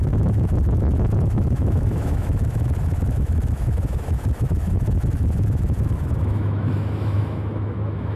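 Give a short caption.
Wind buffeting the microphone and water rushing around racing sailboats in rough seas.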